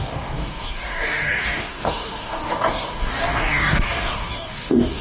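Sheep or goats bleating twice in the background, each call drawn out for about a second, over sharp knocks of wooden beehive frames being handled and set down, the loudest knocks near the end.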